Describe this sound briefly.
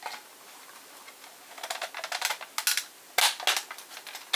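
Plastic cover of a HeathKit Smoke Sentinel 30-77L smoke detector being fitted back onto its base: light plastic clicks and knocks.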